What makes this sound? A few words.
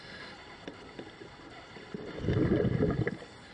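scuba bubbles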